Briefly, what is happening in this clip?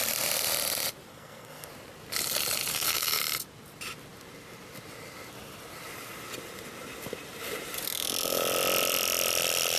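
Texas rat snake vibrating its tail against the inside of a plastic bucket.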